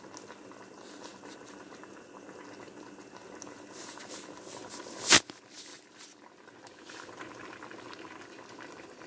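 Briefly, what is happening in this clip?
A pot of margoug stew bubbling steadily.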